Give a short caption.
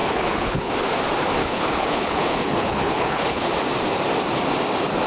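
Sea surf washing onto a sandy beach, with wind buffeting the microphone.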